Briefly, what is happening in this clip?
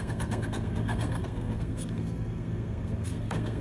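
A coin scraping the coating off a scratch-off lottery ticket in a quick run of short strokes.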